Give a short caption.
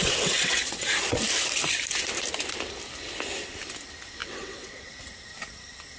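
Rustling and crackling of dry brush and stalks as someone pushes through on foot.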